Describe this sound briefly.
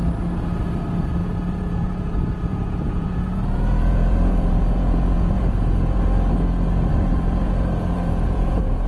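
Suzuki outboard motor running steadily, pushing the barge along.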